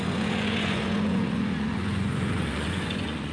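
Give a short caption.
Road traffic passing.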